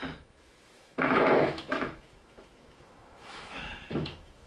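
Handling noise: a loud rough scrape or rattle about a second in, lasting under a second, then a shorter knock near the end.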